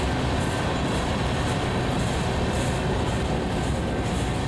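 Steel wheels of Norfolk Southern covered hopper cars rolling slowly over the rails in a freight train, a steady rumble and rail noise.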